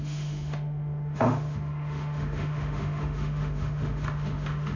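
Long, thin wooden rolling pin (oklava) rolling and rubbing over a sheet of baklava pastry on a wooden board, with one sharp knock about one and a half seconds in. A steady low hum runs underneath.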